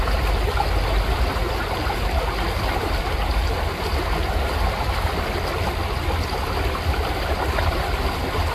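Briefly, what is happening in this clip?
Shallow gravel creek running over a small riffle: a steady rush and trickle of water.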